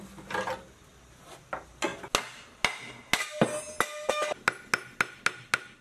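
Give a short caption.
Metal hand tools clinking and knocking on the parts of a scrap diesel engine as it is taken apart.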